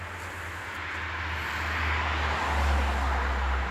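A road vehicle passing by: a low rumble and tyre noise that swell to a peak about three seconds in, then start to fade.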